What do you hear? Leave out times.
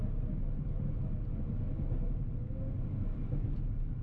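Cat 963K track loader's diesel engine running steadily under working load, heard from the operator's position.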